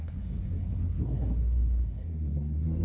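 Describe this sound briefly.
2008 Jeep Commander's 5.7 L HEMI V8 pulling up a snowy, rutted trail, a deep rumble that rises and falls in repeated surges of revs.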